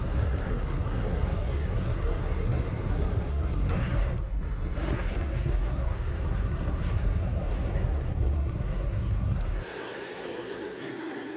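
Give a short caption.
Heng Long 1/16 Challenger 2 RC tank driving over rough grass.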